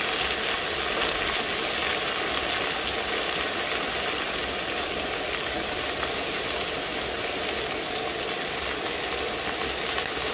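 An egg with chopped tomatoes and onions frying in oil in a nonstick pan, a steady sizzle. Near the end comes one sharp tap as an egg is cracked against the pan.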